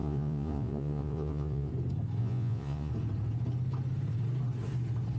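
Engine of a Polaris RZR Turbo side-by-side, stripped of its body, running steadily at low revs as it drives slowly, heard from on board, with its pitch stepping slightly up and down.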